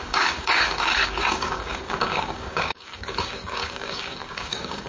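Steel ladle scraping and knocking against a stainless steel pan as ginger paste is stirred into boiling sugar syrup, in quick repeated strokes. The sound drops out suddenly about three seconds in and comes back softer.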